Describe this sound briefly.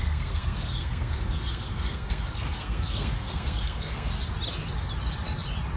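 Small birds chirping in short, scattered calls over a steady low rumble.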